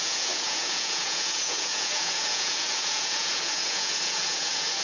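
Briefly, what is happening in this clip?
LMS Ivatt Class 2MT 2-6-0 steam locomotive No. 46521 moving slowly forward with a steady hiss of escaping steam, with a couple of faint clicks.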